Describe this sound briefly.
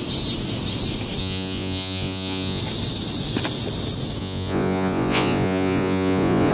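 Steady high-pitched drone of insects in the trees.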